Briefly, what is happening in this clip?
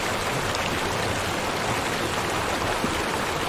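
Steady rain ambience: an even, unbroken hiss of rain falling on water.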